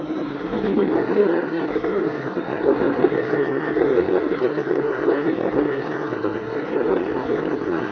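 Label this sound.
carpet cleaning machine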